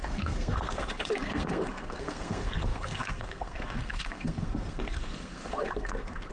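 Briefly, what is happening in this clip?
Kayak paddle strokes dipping and splashing through water.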